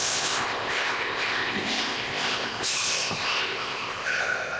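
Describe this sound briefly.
Automatic measuring-cup filling and foil cup-sealing machine running.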